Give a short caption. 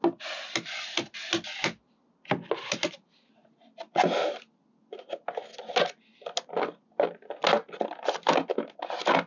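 Small magnetic balls clicking and snapping together, with short rattling runs as strings of balls are handled and set in place. The clicks come irregularly, some in quick runs, with brief silent gaps between.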